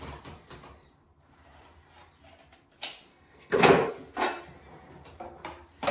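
Handling noises as hand tools are put down and picked up: a quiet stretch, then several short knocks and rustles, the loudest about three and a half seconds in.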